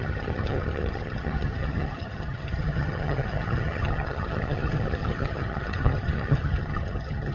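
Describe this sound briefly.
Muffled underwater sound picked up through a camera housing: a scuba diver's regulator breathing and exhaled bubbles, swelling and fading in slow waves.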